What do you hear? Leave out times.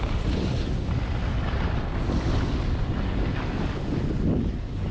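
Wind rushing and buffeting on the microphone of a moving skier, with the hiss of skis sliding on snow.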